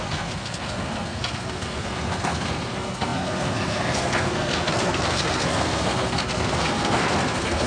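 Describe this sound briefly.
Arjes Impaktor 250 mobile impact crusher running and crushing concrete: a dense, continuous clatter and rattle of broken concrete through the machine over a steady engine drone.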